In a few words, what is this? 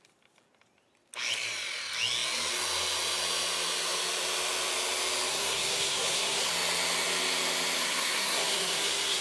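polisher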